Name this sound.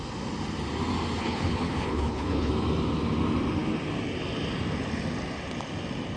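engine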